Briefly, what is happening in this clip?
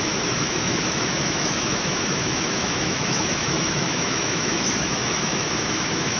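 Shallow rocky stream rushing steadily over small rapids and around boulders.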